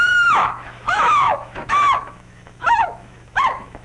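Women shrieking as a fight breaks out: five short, high shrieks, each arching in pitch and then falling away.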